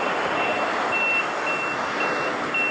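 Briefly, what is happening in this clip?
Freight train of covered wagons rolling away along the line, its wheel and rail noise fading steadily.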